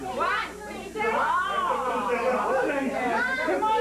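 Several people chatting at once, children's voices among them, with no single clear speaker.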